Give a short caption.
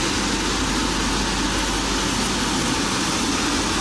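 Shrink-wrapping packaging machinery running steadily: an even whir with a low hum underneath and no breaks.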